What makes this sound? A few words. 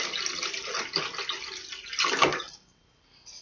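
pouring water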